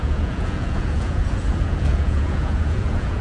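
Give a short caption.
Steady low rumble of ambient background noise, with a few faint light clicks.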